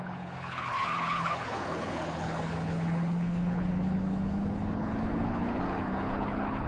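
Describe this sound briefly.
Callaway Twin Turbo C4 Corvette's turbocharged V8 heard from outside the car as it drives through a bend and accelerates away.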